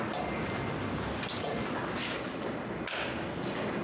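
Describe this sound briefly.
Building-site work noise: a steady rumble with scattered sharp knocks and clatter, from wooden logs being handled and moved on a hand pallet truck over concrete.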